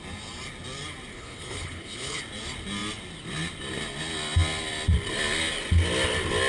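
A child's KTM 65 two-stroke dirt bike engine revs up and down, growing louder as it comes close over the last few seconds. Three dull thumps come in the second half.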